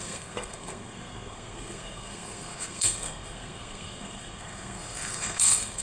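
A table knife scraping and clinking against a stainless steel plate while cutting dried raw-mango papad. There are a few light ticks, then two sharp metallic clinks, one a little under three seconds in and a louder one near the end.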